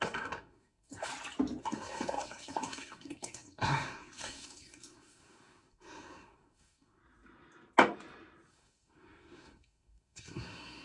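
Water splashing in a basin during rinsing, in bursts over the first six seconds, then one sharp knock about eight seconds in.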